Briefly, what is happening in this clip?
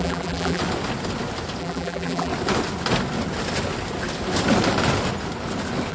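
Cabin sound of a 2007 Subaru Forester driving over a rough forest dirt track: a steady hum of engine, tyre and gravel noise, broken by many knocks and rattles as the car goes over bumps.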